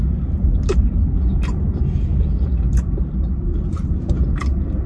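Close-up chewing of crispy tempura shrimp, with a few scattered crunches over a steady low hum.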